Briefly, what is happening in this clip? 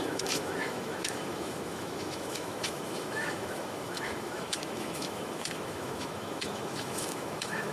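Grass rustling and sticks being handled as a slender stick is worked upright into the soil, with sharp clicks and snaps.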